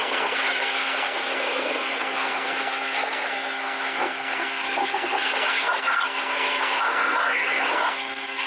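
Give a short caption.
Pressure washer running with a steady hum, its high-pressure jet hissing against the tractor's tyres and panels, the spray noise swelling and fading as the lance moves.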